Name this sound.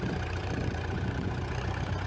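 tractor engine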